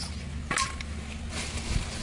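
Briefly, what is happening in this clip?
Knife scraping scales off a raw fish.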